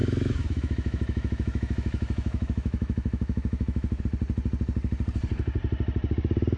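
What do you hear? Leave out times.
Honda CRF250L's single-cylinder four-stroke engine running steadily at low speed.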